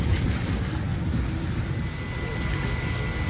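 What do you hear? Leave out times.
Motorboat engines idling, with a faint steady whine above the low rumble.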